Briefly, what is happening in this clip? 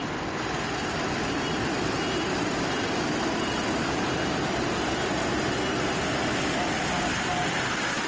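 Heavy trucks' diesel engines labouring up a hairpin bend, growing steadily louder as they come close and round the turn.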